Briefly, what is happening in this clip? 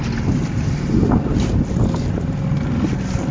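Small boat under way on choppy sea: wind buffeting the microphone in a steady low rumble, with water splashing against the hull now and then.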